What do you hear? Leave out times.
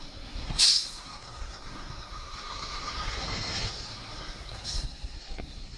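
Heavy truck traffic heard from a moving bicycle, with wind rushing over the microphone.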